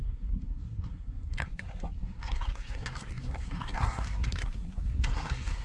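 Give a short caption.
Kayak paddle strokes on calm water: repeated splashes as the blades dip, with water dripping off them between strokes, over a low rumble.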